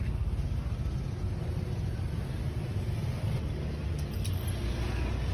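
Steady low rumble of motor vehicle traffic, with no pauses.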